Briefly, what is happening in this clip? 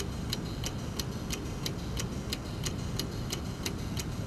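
Brass mechanical clock movement ticking steadily.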